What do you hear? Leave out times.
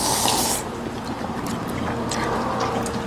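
People eating noodles: cutlery clicking against bowls.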